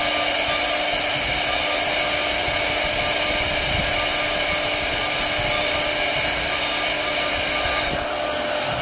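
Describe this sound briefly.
Rotary CNC router's high-speed spindle whining steadily as its bit cuts into a turning wooden pillar blank.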